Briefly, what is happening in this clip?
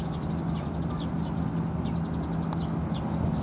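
Outdoor ambience: many small birds chirping over a steady low hum.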